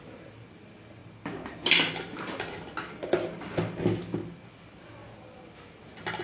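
Light clinks and knocks of small hard objects being handled: a busy run from about one and a half seconds in to nearly five, then a shorter one near the end.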